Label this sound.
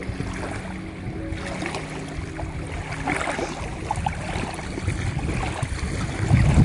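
wind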